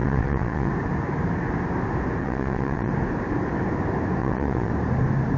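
Steady wind noise on the microphone over open water in a strong breeze. About five seconds in, a low hum joins it and rises slightly in pitch.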